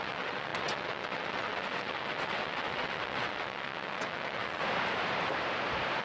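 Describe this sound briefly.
Steady rush of Upper Whitewater Falls, an even wash of falling water with a few abrupt jumps in level.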